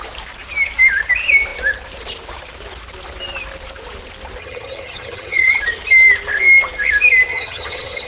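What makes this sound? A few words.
birds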